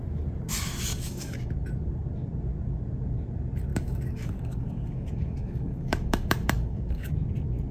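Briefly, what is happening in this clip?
Hands handling stiff paper cards and a cardboard box at close range: scattered soft rustles and slides broken by short, sharp clicks and taps.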